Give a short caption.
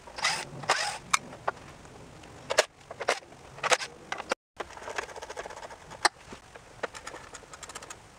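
Hand work taking the shroud off a Briggs & Stratton V-twin lawn tractor engine: scattered sharp clicks, metallic clinks and scrapes of screws, the fan screen and the housing coming off, with a few longer scraping bursts early on.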